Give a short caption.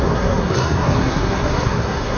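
Ocean waves surging and washing, with wind buffeting the microphone. A few sharp clicks cut through.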